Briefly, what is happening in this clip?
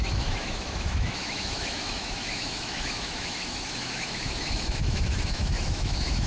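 Outdoor ambience of insects and birds calling, many short chirps over a steady hiss.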